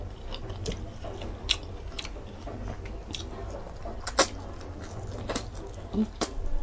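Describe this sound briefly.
Close-up mouth sounds of someone chewing crispy deep-fried pork belly (lechon kawali) and rice, with many short, sharp crunches of the crackling skin scattered throughout.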